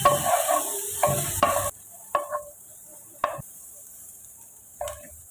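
Sliced onion sizzling in margarine in a stone-coated non-stick pan, stirred with a wooden spatula. The sizzle cuts off about two seconds in, leaving a few short spatula strokes against the pan.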